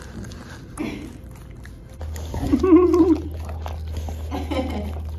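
A dog licking and lapping food out of a glass dish, with wet licking and chewing sounds. About three seconds in, a short pitched voice sound is the loudest thing, and a low steady hum starts a little before it.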